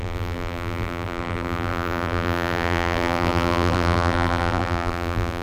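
A vehicle passing by: its noise swells over a couple of seconds, peaks about halfway through, then fades, over a steady low rumble.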